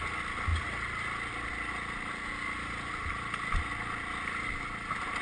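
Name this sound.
dirt bike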